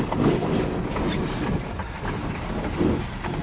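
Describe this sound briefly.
Car interior while driving slowly over a rutted, snow- and slush-covered lane: a steady low rumble of engine and tyres.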